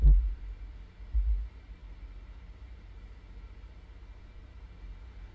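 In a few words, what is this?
desk knock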